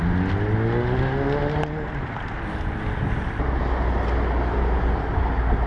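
Loud, steady wind rush on a bike-mounted camera's microphone while riding a road bicycle. A motor vehicle's engine rises in pitch as it speeds up during the first two seconds, and a deep wind buffeting rumble sets in about halfway through.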